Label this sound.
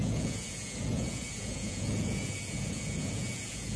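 jet engine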